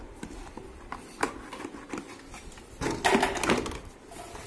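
Hard plastic toy parts of a toy automatic baseball pitcher knocking and clicking as its green cup is handled and pushed into the red base to lock in place. The knocks are scattered, with a louder cluster of them about three seconds in.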